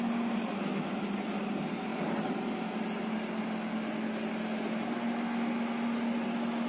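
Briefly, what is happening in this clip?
JCB JS140 excavator's diesel engine running steadily under load, with a steady low hum, as the machine works its boom and hydraulics to climb its tracks onto a flatbed truck.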